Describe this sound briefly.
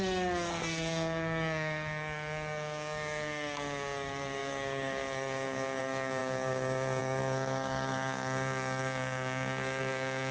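Radio-controlled airboat's O.S. .25 two-stroke glow engine and propeller running steadily.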